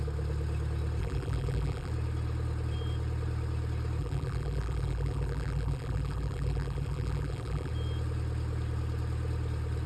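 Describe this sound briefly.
Suzuki DF140 four-stroke outboard idling steadily with its cowling off, warming up on flush muffs.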